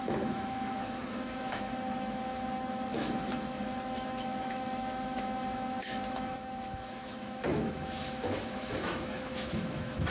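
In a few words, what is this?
welder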